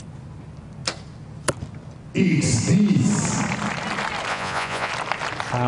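A compound bow shot: two sharp clicks about half a second apart, the release firing and the arrow striking the target. Under a second later a sudden loud swell of voices and crowd noise follows.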